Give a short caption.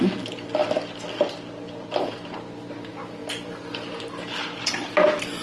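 Close-miked eating sounds.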